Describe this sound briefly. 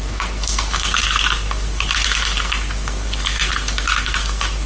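Typing on a computer keyboard.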